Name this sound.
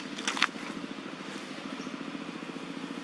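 ambience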